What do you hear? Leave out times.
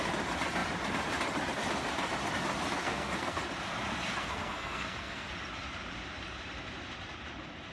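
Pakistan Railways ZCU 30 diesel-electric locomotive hauling an express train.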